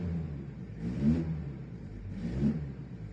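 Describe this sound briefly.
Iveco Daily 35-8 diesel engine revved in about six short blips, each pitch rising and falling back, heard from inside the cab through a custom-made exhaust that is only rigged together. There is little boom in the cab.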